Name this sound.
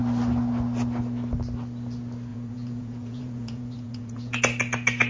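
clicks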